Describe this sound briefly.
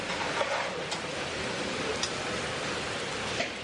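Steady hiss and rumble of a hot, steaming dosa griddle at a busy stall, with a few light clicks of utensils.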